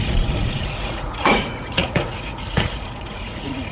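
BMX bike striking hard with a sharp metallic clank that rings briefly, about one and a half seconds in, followed by three lighter knocks and clicks from the bike.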